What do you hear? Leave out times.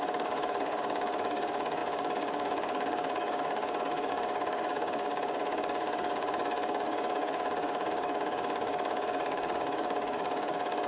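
8mm film projector running: a steady mechanical whir with a constant hum-like tone that never changes.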